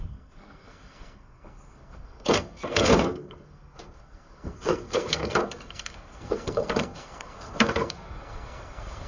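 Scrap being handled and moved: a series of irregular knocks, bumps and scrapes, the loudest and longest about two and a half seconds in.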